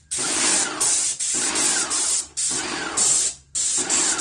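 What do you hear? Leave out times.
Airless paint sprayer gun hissing as it sprays paint, in a series of bursts broken by short stops. It is pushing out the last paint left in the hose while water is drawn into the line behind it.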